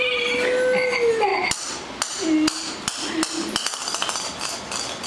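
A hard plastic toy ball knocking and clattering on a concrete floor while a puppy plays with it: a dozen or so sharp, irregular knocks over about two seconds. Before them, in the first second and a half, comes a drawn-out whine.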